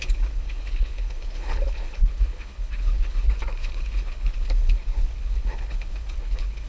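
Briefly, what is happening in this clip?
Low rumble of gale wind buffeting the microphone aboard a small sailboat riding to a sea anchor, with a few sharp knocks from the boat.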